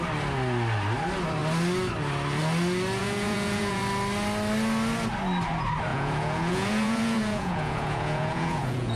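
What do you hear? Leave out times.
Drift car engine revving up and down in repeated swings, with tyres squealing as the car slides.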